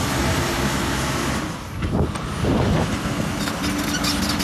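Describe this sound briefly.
Diesel engines of a JCB backhoe loader and a tracked excavator running steadily under load, with scattered knocks and scrapes of steel buckets biting into dirt and stone.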